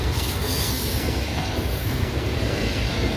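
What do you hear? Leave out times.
Loaded double-stack container cars of a freight train rolling past close by: a steady rumble of steel wheels on rail.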